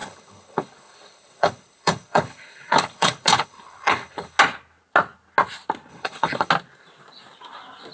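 A quick, irregular series of sharp knocks on wood, most likely goats knocking and stepping against the boards of a raised wooden slatted goat pen. The knocks come in clusters of two or three and stop near the end.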